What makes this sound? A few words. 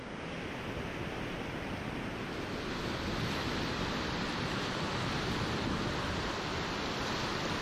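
rapids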